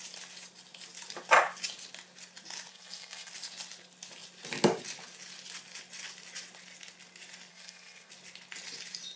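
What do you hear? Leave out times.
Work noises from installing a bathtub drain: metal parts and tools clinking, clicking and scraping.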